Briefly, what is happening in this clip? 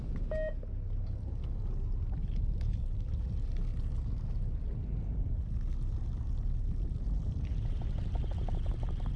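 Fishing boat's engine running steadily, with wind buffeting the microphone.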